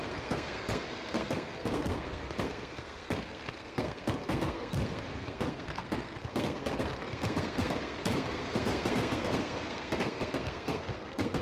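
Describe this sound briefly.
Fireworks display: a rapid, unbroken barrage of aerial shell bangs and crackling, the reports following one another too fast to count.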